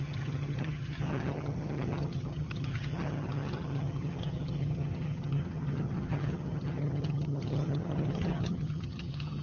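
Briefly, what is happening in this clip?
Wind buffeting the microphone on a moving motorcycle.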